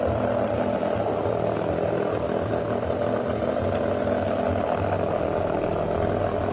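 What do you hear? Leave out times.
Several small vibrating bug toys, cheap knock-offs of the Hexbug Nano, buzzing steadily as their tiny vibration motors run.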